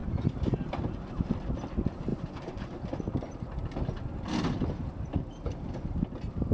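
1855 B&O 4-4-0 steam locomotive William Mason moving slowly, its rods and running gear clanking and knocking in an uneven rhythm, with a brief burst of steam hiss about four and a half seconds in.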